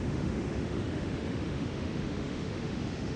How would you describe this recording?
thick and rich surf sounds at Stinson beach California